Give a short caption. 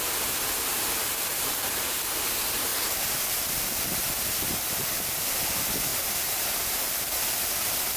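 Steady, loud rush of water falling down a waterfall over 40 m high: an even hiss spread across all pitches.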